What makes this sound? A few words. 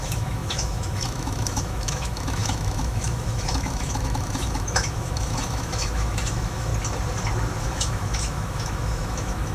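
background hum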